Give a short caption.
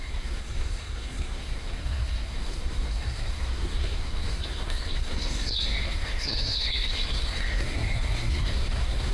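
Nature ambience fading in: a steady rushing noise, with short high bird chirps a few times over it.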